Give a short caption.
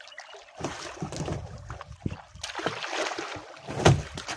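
Water splashing and dripping as a fishing net with fish caught in it is hauled by hand over the side of a small boat, with irregular knocks and splashes.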